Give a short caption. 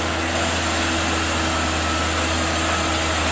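Heavy diesel engine of a crawler crane running steadily, a deep low hum with a steady droning tone above it. There are a few faint knocks.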